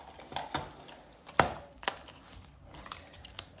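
A plastic ring binder being handled and opened on a stone worktop: plastic covers rustling, with several light clicks and knocks and one sharp, loud knock about one and a half seconds in.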